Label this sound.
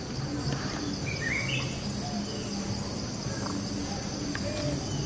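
insects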